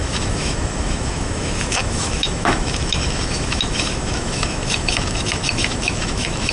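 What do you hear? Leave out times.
Small sharp clicks and taps of AR-15 lower receiver parts being handled and fitted, irregular.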